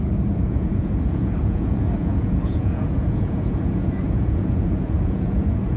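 Steady low rumble of engine and airflow noise inside an Airbus A320 cabin over the wing, on the final approach to landing.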